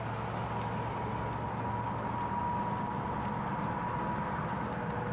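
Steady low mechanical hum and rumble with a faint, thin high whine that swells in the middle and fades near the end.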